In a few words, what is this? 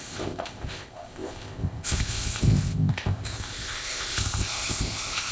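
spray can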